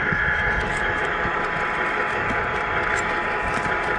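Tamiya 1/14-scale RC semi truck's electric motor and gearbox whining steadily as it drives.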